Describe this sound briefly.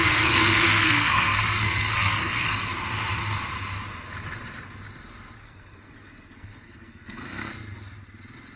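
ATV engine running under way, with wind buffeting the microphone.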